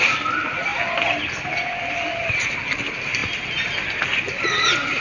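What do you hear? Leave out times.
A flock of aviary pigeons and doves cooing over and over, faint, with other birds chirping and whistling short notes among them.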